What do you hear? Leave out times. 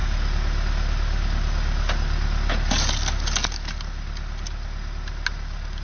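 MTZ 552E tractor's diesel engine running steadily, powering a Posch HydroCombi 22 hydraulic log splitter.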